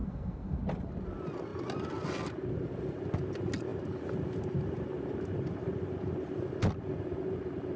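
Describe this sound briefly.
Ice scraper scraping frost off a car's windshield, heard from inside the cabin.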